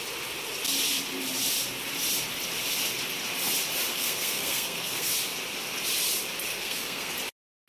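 Heavy rain pouring on an open courtyard, with rhythmic swishes of a floor wiper and broom pushing rainwater across the wet floor, roughly one and a half strokes a second. After a brief drop-out near the end, only steady rain is heard.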